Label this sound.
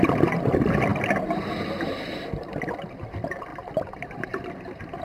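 scuba bubbles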